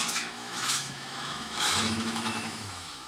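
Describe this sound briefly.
Vitamix 7500 blender motor running with a Blendtec Rebel jar fitted.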